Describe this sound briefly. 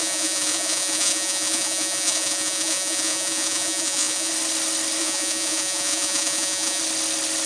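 Chinese mini lathe running at a steady speed with a constant whine while a small solid carbide boring bar cuts a bore in 316 stainless steel.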